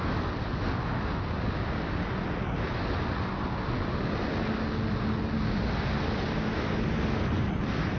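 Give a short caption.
Snowmobile engine running under throttle while riding.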